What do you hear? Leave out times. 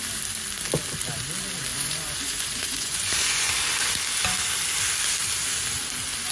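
Thick bone-in pork chops (pork tomahawk) sizzling on a hot round griddle pan.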